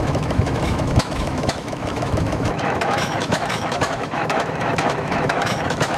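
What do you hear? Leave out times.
Small stationary gasoline engine running and driving a stone grist mill by flat belt, a steady dense mechanical clatter as the mill grinds grain into meal.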